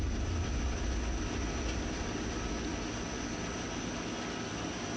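Low engine rumble in the distance, slowly fading away, with a faint steady high-pitched whine throughout.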